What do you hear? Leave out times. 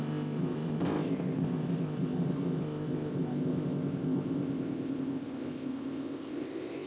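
Yamaha FZ1N's inline-four engine idling steadily through a Micron aftermarket exhaust, set up with a dyno-tuned Power Commander.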